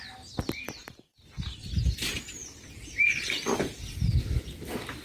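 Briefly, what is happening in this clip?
Birds chirping and calling, many short high chirps overlapping.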